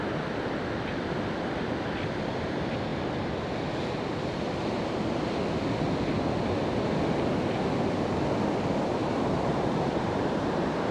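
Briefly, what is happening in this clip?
Steady rushing noise of a bicycle ride: wind on the microphone and tyres rolling over a sandy, gravelly path, with a few faint small ticks.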